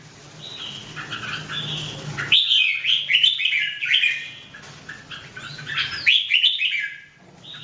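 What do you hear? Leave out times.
Red-whiskered bulbuls singing.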